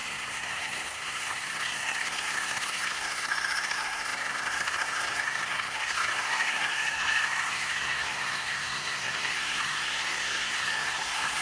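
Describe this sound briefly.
Battery-powered toy train engines running on wooden track: the steady whir of their small electric motors and gears.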